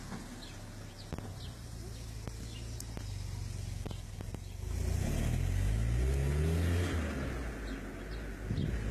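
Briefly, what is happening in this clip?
A motor vehicle driving past.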